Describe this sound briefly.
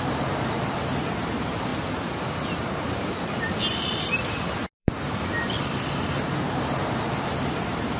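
Outdoor nature ambience: a steady hiss of background noise with small birds chirping now and then.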